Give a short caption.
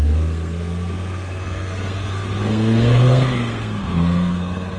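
Land Rover Discovery 2's engine revving up and easing off several times as it crawls over rocks.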